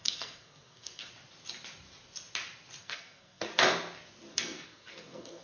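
Scissors making a series of short, sharp snips into the curved edges of a masking-tape pattern on paper: relief cuts that let the tape lie flat. About three and a half seconds in comes a louder clack, likely the scissors set down on the table, then softer rustling as the tape is pressed down.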